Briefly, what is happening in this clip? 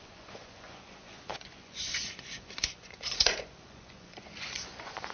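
Stiff, dense outer fabric of a child's winter jacket rustling as it is handled and turned on a coat stand, in short scattered bursts with a few light clicks.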